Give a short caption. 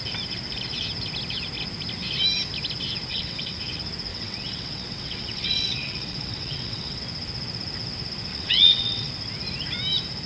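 A steady, high-pitched insect chorus, like crickets.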